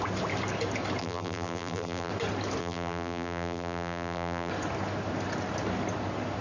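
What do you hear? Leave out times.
Masala gravy crackling and sizzling in a kadai just after water has been poured into the hot fried spices.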